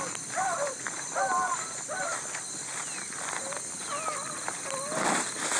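Bluetick hounds baying as they run a rabbit's track: a string of short, repeated bawls from several dogs. A couple of sharp clicks and a brief rustle of brush come near the end.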